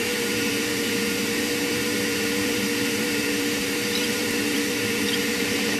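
Steady machinery and ventilation noise of a ship's engine room: an even rushing hiss with two low, steady hums underneath.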